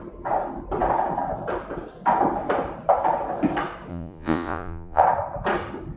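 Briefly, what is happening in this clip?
Small numbered balls clattering inside a clear plastic lottery drum as it is turned by hand.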